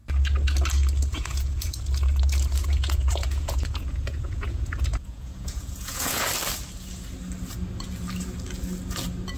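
Metal spoon scraping and mashing a sticky date and sesame seed filling in a glass bowl, a quick run of small clicks and scrapes. About six and a half seconds in, a short crinkling swish as plastic wrap is pulled off a bowl of risen yeast dough, then softer sounds of hands pressing down the dough.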